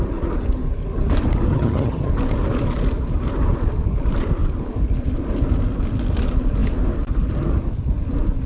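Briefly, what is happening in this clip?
Mountain bike riding fast along a dirt singletrack: a steady rush of wind over the camera microphone, with tyre noise and frequent short rattles and knocks from the bike over bumps.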